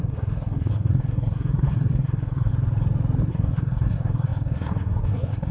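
Small motorcycle engine running steadily at low revs while the bike rolls slowly along a dirt road, heard from the rider's seat.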